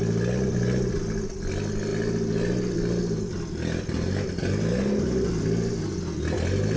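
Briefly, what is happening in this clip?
Nissan SR20DET turbocharged four-cylinder engine running and being revved up and down again and again.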